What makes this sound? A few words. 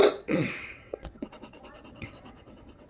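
pencil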